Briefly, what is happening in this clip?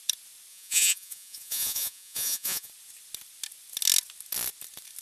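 Steel gears and rings on a lathe headstock spindle clinking and clicking irregularly as they are handled and slid onto the shaft during reassembly.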